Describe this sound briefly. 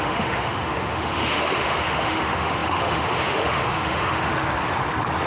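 Airbus A330-300 jet airliner landing and rolling out: a steady rush of jet engine noise.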